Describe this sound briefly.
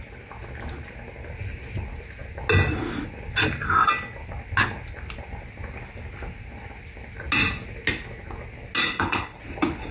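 Metal spoon clinking and scraping against cooking pots while stirring.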